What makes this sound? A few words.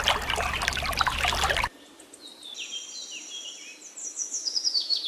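pouring water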